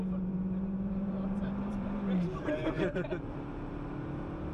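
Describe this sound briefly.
Citroën DS3's 1.6-litre petrol engine heard from inside the cabin under hard acceleration.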